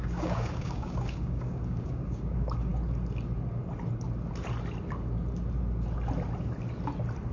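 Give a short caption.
Swimming-pool water sloshing and lapping as a child moves about in it.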